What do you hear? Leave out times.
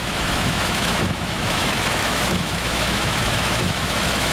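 Heavy rain drumming on a car's roof and windscreen, heard from inside the car, with a steady low rumble underneath.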